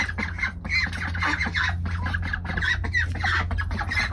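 A group of ducks calling: a quick, overlapping run of short, high calls, over a steady low hum.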